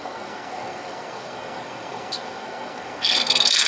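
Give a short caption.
Wood lathe turning a walnut jar lid while a hand-held turning tool cuts across its face, giving four long bursts of scraping shaving noise.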